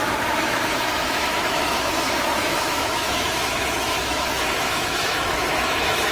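Handheld propane torch burning with a steady hiss, its flame passed over bare wood to scorch it as a finish.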